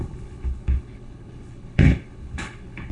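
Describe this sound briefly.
Handling of a plastic hamburger press: soft taps and scrapes of a spoon working ground beef in the press cup.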